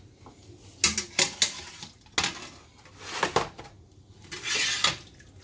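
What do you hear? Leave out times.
Metal skimmer and wire strainer clattering and scraping against the boil pot and a foil pan as boiled crab, lobster, corn and potatoes are scooped out and dropped in, with water splashing and dripping.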